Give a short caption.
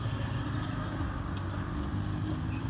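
A motor engine running steadily, heard as a low hum.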